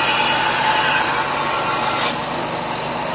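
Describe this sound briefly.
Bench belt sander running, a steady motor whine.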